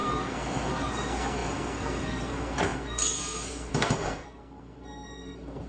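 A train's sliding passenger door closing: warning beeps repeating about twice a second, a click, a short burst of air hiss, then the door thuds shut about four seconds in. Once it is sealed the background noise drops.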